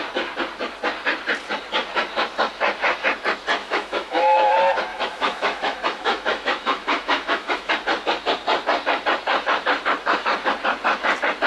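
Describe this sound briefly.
BR Britannia class 4-6-2 steam locomotive 70013 Oliver Cromwell, its two-cylinder exhaust beating in a rapid, steady rhythm that grows louder as it approaches.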